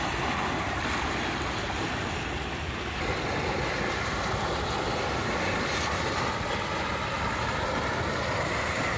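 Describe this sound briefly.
Small waves washing onto a pebbly beach, with wind on the microphone.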